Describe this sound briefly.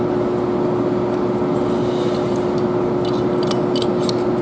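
Steady workshop background hum with one constant tone. Over it come scattered sharp metallic clicks and taps of a hand tool working in a Cummins ISX cylinder head.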